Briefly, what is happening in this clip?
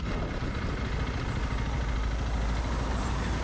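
A loaded logging truck passing close by.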